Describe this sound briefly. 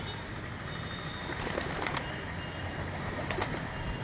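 A flock of pigeons feeding.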